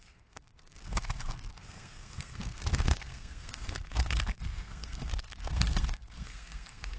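Scissors cutting through a white plastic bubble mailer, the plastic crinkling with many short sharp crackles as it is cut and handled. The sound starts after a short quiet spell about a second in.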